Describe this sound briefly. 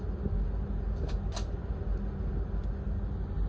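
Steady low rumble and hum of a container ship's machinery under way, mixed with wind buffeting the microphone.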